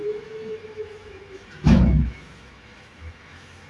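A faint steady tone for the first second and a half, then a single short low thump about two seconds in, over quiet room tone.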